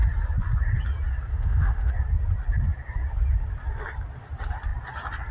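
Outdoor ambience while walking on dry grass: a steady low wind rumble on the phone's microphone and soft footsteps, with faint, irregular sounds in the distance.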